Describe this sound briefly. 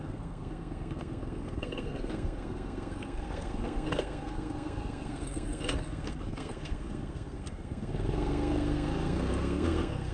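Aveta Ranger Max Explorer motorcycle engine running under way off-road.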